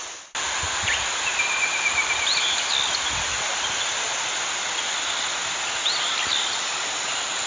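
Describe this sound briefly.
A chorus of cicadas keeps up a steady, even high drone.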